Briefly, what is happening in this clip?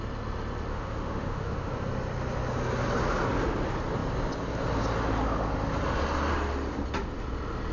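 Motor scooter running under way.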